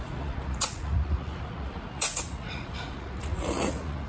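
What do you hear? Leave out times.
Slurping and chewing of instant ramen noodles, picked up close on a clip-on microphone, with irregular short noisy bursts and a few sharp clicks.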